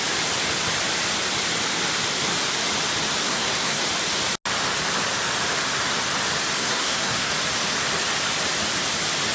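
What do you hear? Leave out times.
A waterfall's falling water rushing in a loud, steady roar.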